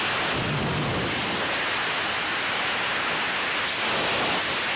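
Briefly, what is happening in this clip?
Freefall wind rushing hard over a skydiver's camera microphone.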